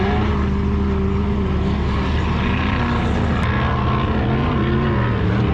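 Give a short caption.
Several vehicle engines running at once, their pitches wavering up and down as they rev, over a steady low rumble.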